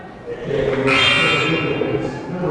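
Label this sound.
horn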